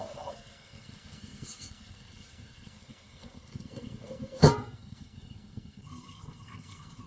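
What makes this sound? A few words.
frying pan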